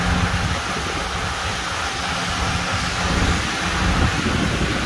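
Steady rain and wind noise over a low rumble, with a low steady hum that stops about a second in.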